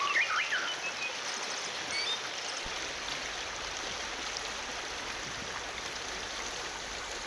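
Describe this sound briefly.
Shallow stream rushing over rocks, a steady rush of water.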